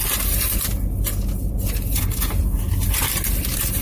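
Paper receipt rustling and crinkling as it is handled and unfolded, in several uneven strokes.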